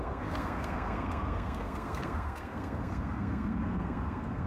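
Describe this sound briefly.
Steady outdoor background noise: a low rumble with a hiss over it, and a few faint clicks.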